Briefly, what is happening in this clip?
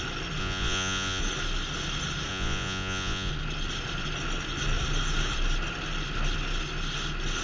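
A car driving on a paved road: a steady low engine hum under tyre and wind noise.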